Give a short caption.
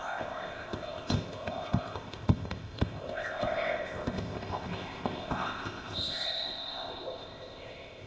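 A basketball bouncing on an indoor gym court in irregular knocks, with players and spectators calling out and the sound echoing in the hall.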